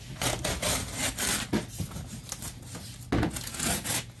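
Black plastic stretch wrap on a pallet being cut with a box cutter and pulled away from the cardboard boxes, in bursts of crackling and rustling. The loudest burst comes about three seconds in.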